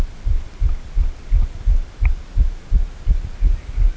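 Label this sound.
fishing reel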